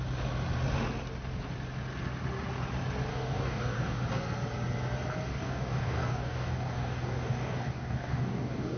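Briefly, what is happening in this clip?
Mercedes-Benz Unimog 421's 2.4-litre four-cylinder diesel engine running at low revs under load as the truck crawls over steep muddy off-road ground.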